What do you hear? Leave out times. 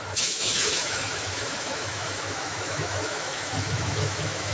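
Prawns marinated in turmeric and salt going into hot oil in a pan.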